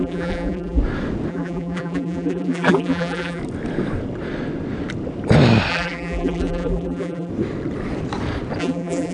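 Water sloshing and slapping against a fishing kayak's hull, with scattered knocks on the boat and one loud sudden slap about five and a half seconds in that dies away over a second.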